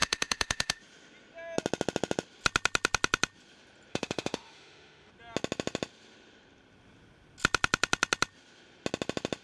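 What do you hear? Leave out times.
Belt-fed machine guns, the M240 7.62 mm among them, firing on full automatic.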